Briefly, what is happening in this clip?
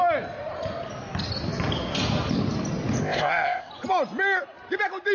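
Basketball dribbled on a hardwood gym floor, with voices echoing through the large gym.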